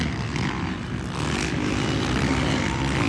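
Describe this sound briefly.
Motocross bike engines running as riders race around the dirt track, a continuous engine drone of several bikes at once.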